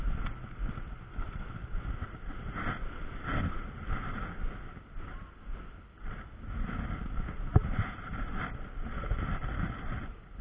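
Wind buffeting a body-worn camera's microphone, a low gusting noise that swells and drops, with a fainter steady hiss above it.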